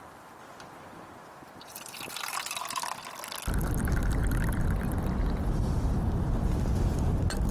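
Hot coffee being poured, faint and splashy, with the pitch rising as the vessel fills. About three and a half seconds in, a steady low rumbling noise starts abruptly and continues, with one sharp click near the end.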